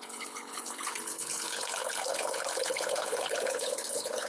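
Small rechargeable electric water-jug pump running with a steady whir, pumping water from a 5-gallon jug that pours into a cup; the splashing of the filling cup grows louder over the first couple of seconds.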